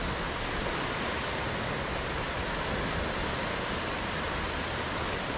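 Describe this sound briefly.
Small ocean waves breaking and washing up a sandy beach: a steady surf hiss.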